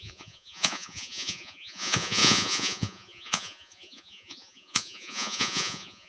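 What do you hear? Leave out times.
Metal wheelbarrow pushed over grass.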